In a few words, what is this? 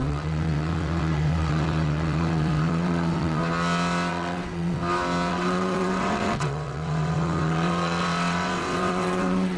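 race car engine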